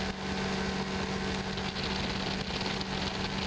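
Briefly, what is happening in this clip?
Small light aircraft's engine and propeller droning steadily in level cruise flight, with one strong, even hum.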